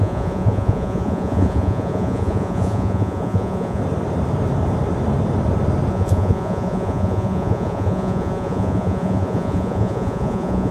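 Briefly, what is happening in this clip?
Inside a moving lorry's cab: the diesel engine running steadily under way, with tyre and road noise.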